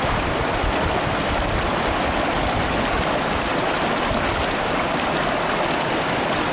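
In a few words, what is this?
stream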